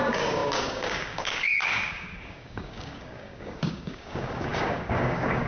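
Thuds and taps of a barefoot athlete's hands and feet striking a padded gym floor during a flip, with several sharp knocks in the first second and a half and a few softer thuds later. A short high tone sounds briefly about one and a half seconds in.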